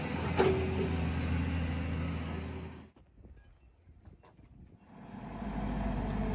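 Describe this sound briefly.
Radio-controlled construction models running with a steady motor hum.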